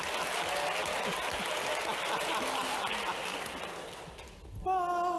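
Audience applauding in a recorded concert-hall video, the applause fading away over about five seconds; near the end a voice starts singing sustained, steady notes.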